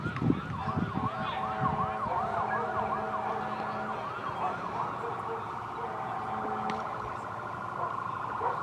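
Emergency vehicle siren sounding: a rising wail leads into a fast yelp of about three up-and-down sweeps a second, which changes about halfway through to a quicker warble.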